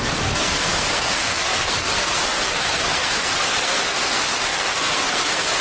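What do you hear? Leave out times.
Steady hiss of heavy rain in a thunderstorm.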